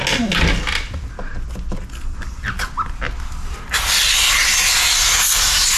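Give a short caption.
A sprayer misting liquid onto paint protection film as it is laid on a car bumper.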